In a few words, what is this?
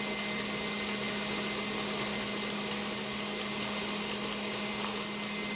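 stand mixer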